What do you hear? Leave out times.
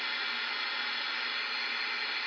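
Superstar 3900 CB radio receiver hissing with static from its speaker.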